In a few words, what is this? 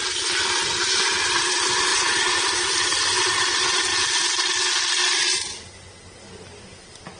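liquid nitrogen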